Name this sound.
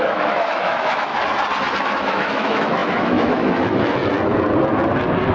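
jet engine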